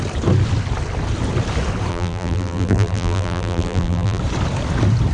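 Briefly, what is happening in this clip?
Wind buffeting the microphone over water rushing and splashing along an outrigger canoe's hull as the crew paddles, with occasional sharper splashes.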